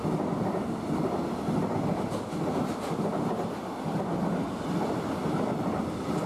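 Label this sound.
freight train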